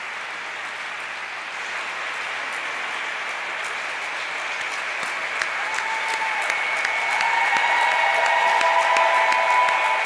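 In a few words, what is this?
audience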